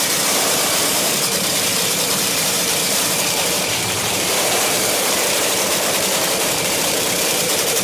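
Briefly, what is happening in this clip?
An engine running steadily at idle, a dense even noise that does not rise or fall.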